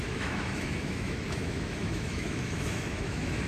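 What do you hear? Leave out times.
Freight train cars rolling past: a steady rumble of steel wheels on the rails as flatcars, boxcars and covered hoppers go by.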